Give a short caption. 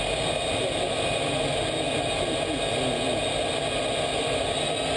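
Jet aircraft engine running steadily, heard from inside the cockpit, with a high whine over the engine noise.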